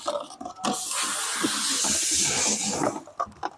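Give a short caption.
Plastic quart bottles and their cardboard box being handled.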